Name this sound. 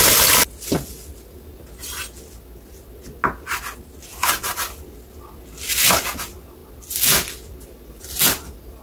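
knife chopping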